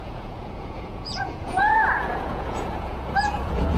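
A bird calling a few times: short pitched calls, the loudest a longer arched call about two seconds in. Underneath is a low traffic rumble that grows near the end.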